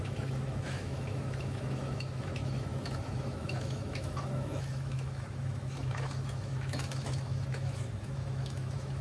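A metal ladle stirs seafood in salted egg sauce in a steel wok, with scattered clinks and scrapes of metal on metal. A steady low hum from the stall's burner or fan runs underneath.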